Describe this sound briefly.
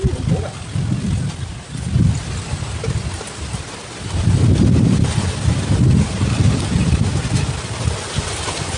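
Wind buffeting the microphone in low rumbling gusts.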